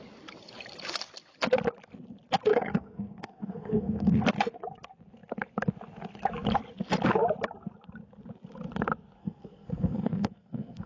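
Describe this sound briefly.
Seawater sloshing and gurgling around a camera dunked just under the surface, with frequent irregular knocks and slaps as the water hits it.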